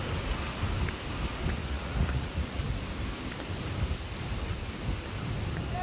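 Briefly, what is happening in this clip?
Wind buffeting the microphone as a low, unsteady rumble, with a few faint ticks.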